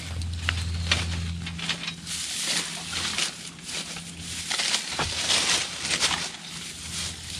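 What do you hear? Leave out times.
Dry straw mulch rustling and crackling as it is handled by gloved hands, with knocks and bumps as the camera is set down near the ground.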